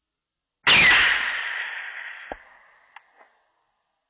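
A single shot from a .243 rifle: one sudden loud crack about a second in, rolling away over about two seconds. It is followed by a sharp knock and two faint clicks.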